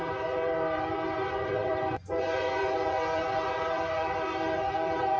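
A horn sounding a chord of several tones in two long blasts: the first lasts about two seconds, then after a short break a second blast holds for about four seconds.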